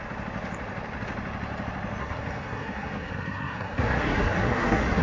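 Honda CRF250 Rally's single-cylinder engine running at low speed in city traffic as the bike slows to a stop. About three and a half seconds in, the sound abruptly becomes louder.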